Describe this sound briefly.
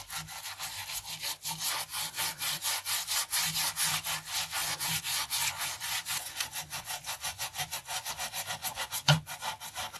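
Metal scouring pad scrubbing a rusty steel axe head in a foamy liquid bath, in rapid back-and-forth strokes that pause briefly now and then, working off the loosened rust.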